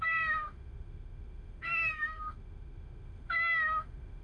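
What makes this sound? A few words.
kitten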